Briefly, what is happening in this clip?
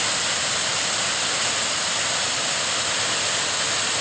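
Wide, low waterfall pouring over a rock ledge: a steady, loud rush of falling water with a strong hiss.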